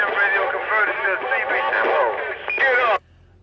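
Another operator's voice coming in over a CB radio, thin and narrow like radio audio, with an echo effect on his transmission. It cuts off sharply about three seconds in as he unkeys.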